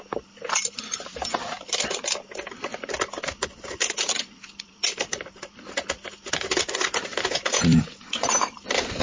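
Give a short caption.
Hands working a metal lamp-holder fitting and its cable: scattered clicks, small rattles and scrapes of metal parts, irregular and without rhythm.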